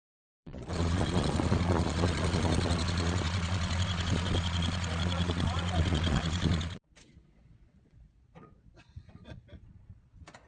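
An Aeronca 11AC Chief's piston engine and propeller run at taxi close by, a steady low drone that starts after about a second of silence. It cuts off suddenly a little past halfway through, and only faint clicks and knocks follow.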